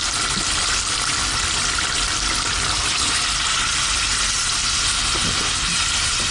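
Mutton korma masala sizzling steadily in an aluminium pot as water is added to the oil-separated, fully fried masala and stirred with a metal spoon.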